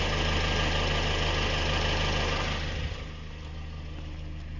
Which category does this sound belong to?
Sound effects > Other mechanisms, engines, machines